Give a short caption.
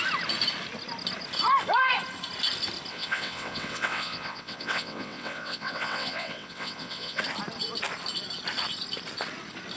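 Men shouting to drive a yoked pair of Ongole bulls.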